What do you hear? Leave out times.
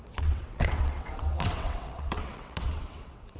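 Basketballs bouncing on a wooden gym floor, about ten sharp thuds at uneven intervals, over a steady rustling hiss.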